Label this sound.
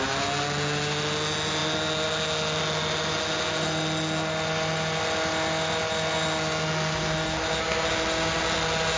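orbital sander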